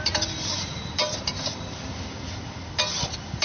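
Metal spatula scraping and clanking against a metal wok while stir-frying noodles, with a handful of sharp clangs scattered through, the loudest about a second in.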